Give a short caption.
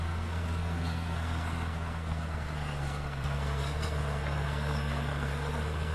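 Komatsu D51PX bulldozer's diesel engine running steadily under working load, its pitch dipping and recovering several times as the load changes. A few short knocks sound over it.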